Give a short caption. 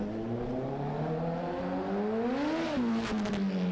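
Kawasaki Z900's inline-four engine running and revving as it is ridden: several quick blips of the throttle early on.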